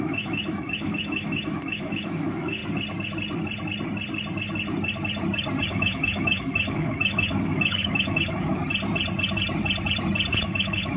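Stepper motors of a homemade MPCNC machine stepping in rapid short moves as it writes small lettering with a pen, the Z axis lifting and lowering the pen between strokes. It makes quick clusters of short, high chirps, several a second, over a steady low hum.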